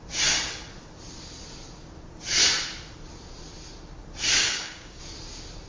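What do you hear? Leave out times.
A person breathing hard in a steady rhythm in a qigong breathing exercise.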